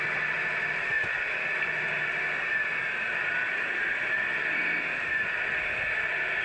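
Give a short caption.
1/14 scale Tamiya RC semi trucks running, a steady mechanical whine from the electric motor and gearbox, with faint glides up and down in pitch as the throttle changes.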